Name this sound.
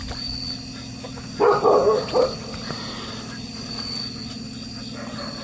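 farm animal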